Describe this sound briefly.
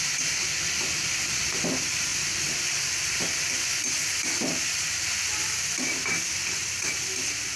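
Dried prawns frying in hot coconut oil in a kadai, a steady sizzle, while a steel spoon stirring them scrapes and clicks against the pan now and then.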